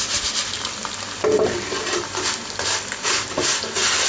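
A hand patting and pressing a round of flatbread dough flat in a frying pan: soft pats and rubs over a faint sizzle, with one sharp knock about one and a half seconds in.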